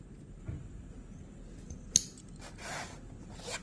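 A knife blade working at a clear plastic clamshell blister pack: a single sharp click a little past halfway, then a few short scraping strokes of the blade on the plastic.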